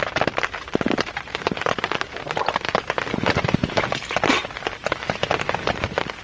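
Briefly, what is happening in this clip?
Steady rain falling on a tarp shelter, with many close, irregular drop hits.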